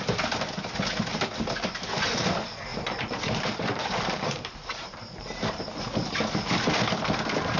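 Dense scratching and plastic clatter from a plastic storage tub: young sailfin dragons (Hydrosaurus amboinensis) scrabbling and jumping inside it, while its plastic lid is slid and knocked against the rim.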